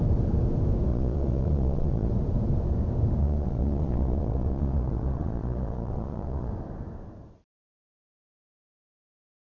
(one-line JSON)
{"title": "frankfurt airport, plane llift off - frankfurt airport, plane lift off", "date": "2009-12-01 10:53:00", "description": "at the airport - a plane starting nearbye in the early afternoon\nsoundmap d - social ambiences and topographic field recordings", "latitude": "50.03", "longitude": "8.55", "altitude": "100", "timezone": "Europe/Berlin"}